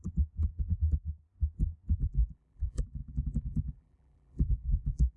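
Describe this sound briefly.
Typing on a computer keyboard in short runs of keystrokes with brief pauses between them. Each keystroke lands with a sharp click and a low thud.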